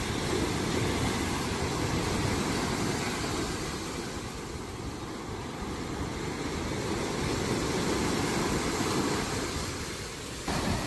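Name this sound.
surf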